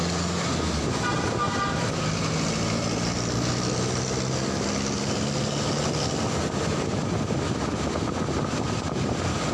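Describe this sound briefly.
Motorcycle riding in city traffic.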